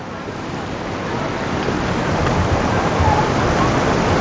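Fast, shallow hill stream rushing over rocks and around a person sitting in the current: a steady rush of water that grows louder over the first few seconds.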